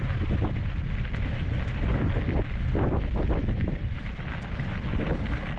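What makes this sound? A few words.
wind noise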